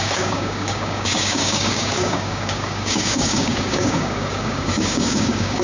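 Automatic turntable cartoning machine running: pneumatic air hissing in bursts about a second long, every couple of seconds, among sharp clicks and knocks of the indexing table and carton-handling stations, over a steady low hum.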